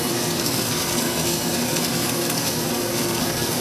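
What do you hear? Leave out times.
Chicken and broccoli sizzling steadily as they fry in a pan, with a low steady hum underneath.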